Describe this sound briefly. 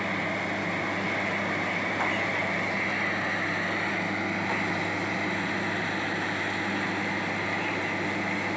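Truck-mounted borewell drilling rig running steadily as it drills, its engine and air compressor droning, with cuttings blown out of the hole by the air.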